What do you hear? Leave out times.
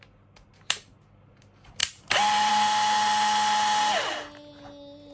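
Bosch GBH18V-26 cordless 18 V rotary hammer running free with no bit, its trigger pulled in short bursts.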